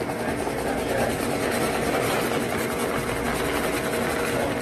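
Plastic bag of shredded cheese crinkling and rustling as it is shaken and squeezed over a pan, faint scratchy rubbing.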